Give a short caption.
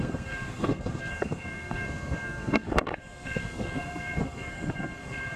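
Approaching CN diesel freight train sounding its air horn in steady tones, with wind gusting across the microphone.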